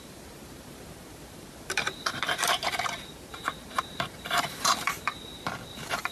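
Irregular light clicks and clinks of hard plastic and metal parts: the brush-holder plate of an electric power steering pump motor being handled and seated back into its housing. The clicks start about two seconds in and stop shortly before the end.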